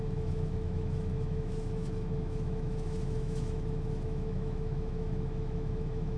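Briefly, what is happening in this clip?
MAN NL 223 city bus's diesel engine idling steadily, with a steady hum above the rumble.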